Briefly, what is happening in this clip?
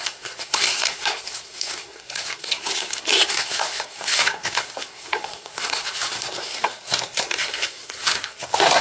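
Cardboard phone box being opened by hand: irregular scrapes, rustles and clicks as the tab is pulled out and the flaps are folded back.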